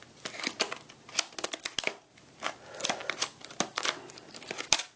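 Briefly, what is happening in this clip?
Stiff clear plastic clamshell packaging being cut open with scissors and handled: irregular crinkling and crackling of the plastic with sharp snips.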